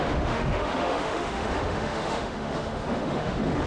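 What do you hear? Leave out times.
Sea waves washing over jetty rocks, with wind buffeting the microphone.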